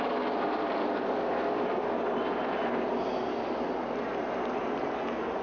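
Steady drone of NASCAR stock car V8 engines running around the track, heard as a continuous background rumble with no sudden sounds.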